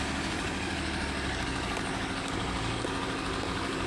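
An engine idling steadily, with a few short clicks in the middle.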